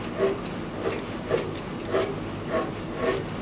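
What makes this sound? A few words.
needle file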